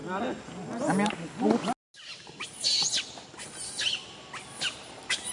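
Baby macaque crying in distress. Wavering calls break off suddenly about one and a half seconds in, then a string of short, high squeals, each falling in pitch.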